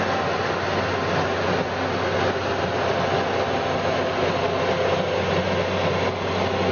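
McCloskey 621RE screener running: a steady mechanical din with a constant low engine hum beneath. It cuts off abruptly near the end.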